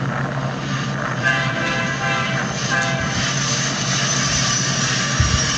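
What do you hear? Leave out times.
Approaching diesel freight train, a Norfolk Southern double-stack led by Union Pacific locomotives, its rumble growing steadily louder.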